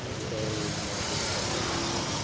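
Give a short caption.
Motorcycle engines running in street traffic at a crossing.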